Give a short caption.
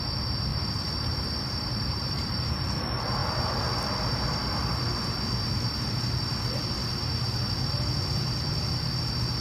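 Crickets chirping in a steady, unbroken high-pitched chorus over a low background hum.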